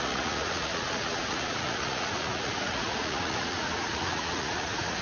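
Mountain river rushing over rocks: a steady, even rush of water.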